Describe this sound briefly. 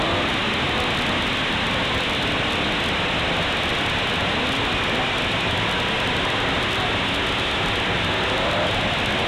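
Engines of several demolition-derby cars running and revving at once. The sound is loud, steady and saturated, with crowd voices shouting over it.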